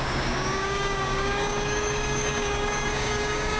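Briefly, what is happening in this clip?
An electric drill with a sanding disc whines while sanding the blade of a wooden spatula.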